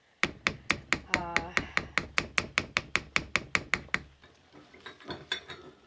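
Spatula knocking rapidly and evenly against the crock pot, about five sharp clacks a second for some four seconds, with a brief squeak partway through. After that comes fainter scraping and stirring through the thick, pudding-like soap batter.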